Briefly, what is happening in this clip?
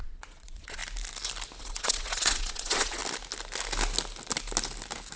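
Foil trading-card pack wrapper being torn open and crumpled by hand.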